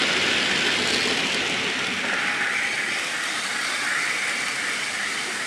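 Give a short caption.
Model trains running on the layout's track: a steady whir and rolling rattle of wheels on rails, fading gradually as the trains move away.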